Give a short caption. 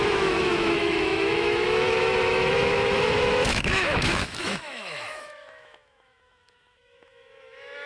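FPV racing quadcopter's brushless motors and propellers whining steadily at high throttle, the pitch wavering with the throttle, heard from a camera mounted on the drone.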